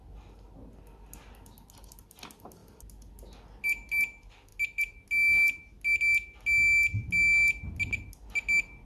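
Multimeter continuity beeper sounding in an irregular run of short and longer beeps on one high tone, starting about three and a half seconds in, as the probes are held on a boiler micro switch's terminals and the switch is worked. The broken-up beeping shows the freshly cleaned, burnt contacts making only patchy connection. Light clicks of handling the switch come before it.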